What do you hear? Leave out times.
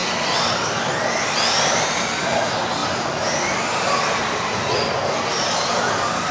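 Several electric off-road RC buggies racing together, their motors whining in overlapping rising and falling pitches as they speed up and slow down around the track.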